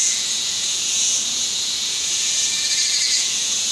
forest border sound in last days of summer season São Sebastião da Grama - SP, Brasil - forest border sound in last days of summer season
You listened insects doing noisy in a sunny day in the final of summer season near a high altitude forest in southeast of Brazil.
Região Sudeste, Brasil, 12 March, 11:54